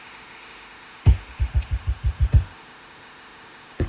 Sound effects > Human sounds and actions
tapping my microphone
tap, thud, thump